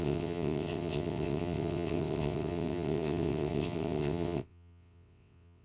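Metal spoon clicking against a glass bowl about a dozen times while stirring cream and condensed milk, over a steady mechanical rumble. Both cut off suddenly near the end, leaving quiet room tone.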